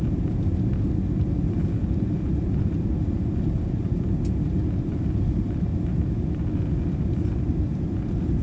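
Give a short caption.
Steady low rumble in the cabin of a Boeing 787-9 taxiing: engines at low thrust and the wheels rolling over the taxiway, with no spool-up for takeoff.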